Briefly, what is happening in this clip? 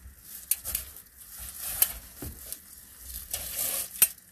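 A folding metal camp table with a mesh top being collapsed and packed away: repeated clicks, knocks and clattering with rustling in between.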